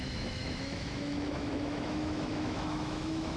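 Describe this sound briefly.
Electric motor and propeller of an X-UAV Clouds RC plane whining, heard from its onboard camera.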